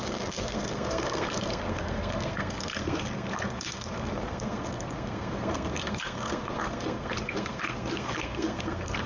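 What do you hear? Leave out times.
Close-up eating of crispy Popeyes fried chicken: the breaded skin crunching and crackling in many short irregular bites, with chewing and mouth sounds in between.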